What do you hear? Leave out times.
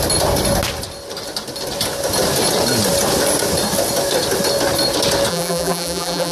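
Wooden gearing of an ox-driven Persian wheel rattling and clattering steadily as a pair of oxen drive it round at speed.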